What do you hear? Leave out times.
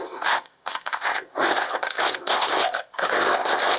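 Empty plastic bottles crackling and crunching under a man's feet as he tramples them flat, in a quick, irregular run of crunches with short pauses between them.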